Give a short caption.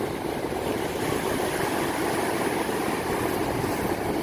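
Steady rushing noise of ocean surf breaking along the beach, mixed with wind.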